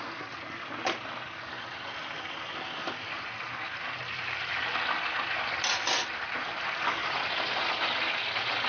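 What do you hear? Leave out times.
Hot oil in an aluminium turkey-fryer pot sizzling steadily after the turkey has been lifted out.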